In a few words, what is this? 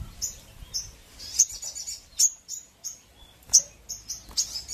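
sunbird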